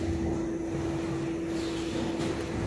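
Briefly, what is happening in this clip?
Machinery of a plywood veneer paving line running.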